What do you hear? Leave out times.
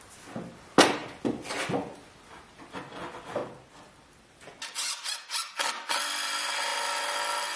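Ash 2x4 lumber knocking and clunking as the top of a wooden frame is handled and set onto its uprights.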